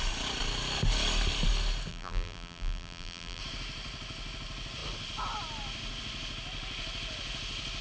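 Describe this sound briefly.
Yamaha WR250R single-cylinder four-stroke dirt bike riding a wet, puddled trail: the engine runs steadily under stretches of hiss as the tyres go through water.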